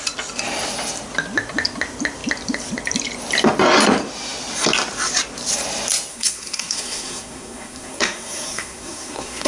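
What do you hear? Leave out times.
Someone eating spicy stew: a metal spoon clicking and scraping in a plastic takeout bowl, with chewing and small mouth sounds. Late on, liquid is poured, rising in pitch as it fills, most likely soju going into a glass.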